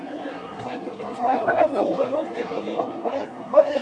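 Several voices talking over one another in an unintelligible babble of chatter.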